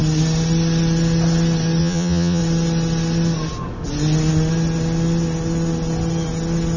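A woman's voice holding a long buzzing "zzzz", the sound of the letter Z imitating a bee, twice: a short break just under four seconds in, then a second long "zzzz".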